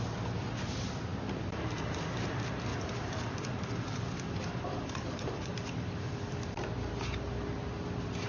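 Fruit being cut with a knife: scattered light clicks and soft squishing over a steady background hum.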